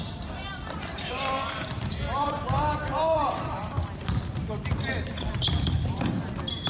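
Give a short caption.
A basketball dribbled and bouncing on a hardwood gym floor during a game, with players and spectators calling out in the echoing gym.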